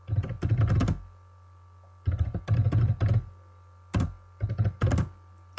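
Computer keyboard typing: four short bursts of fast keystrokes with pauses between them, over a steady low hum.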